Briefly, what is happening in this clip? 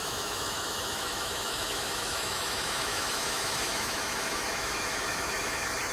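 Volcanic fumaroles venting steam with a steady hiss.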